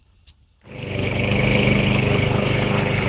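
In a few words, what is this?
rooster, lawn mower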